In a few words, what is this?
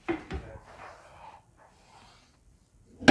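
chiropractic adjustment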